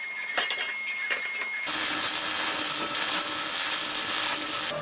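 An electric arc welder running for about three seconds, starting and cutting off suddenly, a steady hiss as a weld bead fixes the steel shaft key to the pulley's steel discs. A few light metallic clicks come before it.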